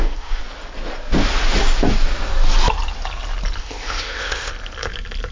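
Coffee poured from a French press into a mug, a rushing pour of about a second and a half that stops abruptly.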